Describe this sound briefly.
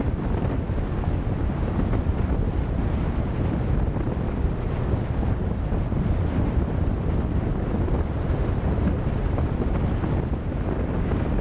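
Volkswagen Tiguan driving along a dirt road: a steady low rumble of tyre and road noise, with wind.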